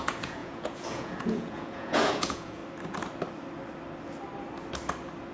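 Computer keyboard being typed on: a few scattered keystroke clicks, with a short louder noise about two seconds in.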